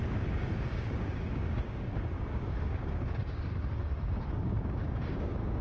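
Triumph Tiger 900 Rally Pro's three-cylinder engine running at a steady low road speed, about 30, with a steady deep rumble of wind buffeting the microphone.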